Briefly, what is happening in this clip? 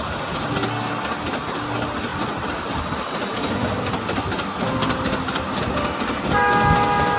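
Ride-on miniature park train running along its track: a steady rumble with rapid wheel clicks.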